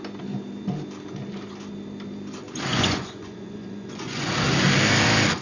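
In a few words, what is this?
sewing machine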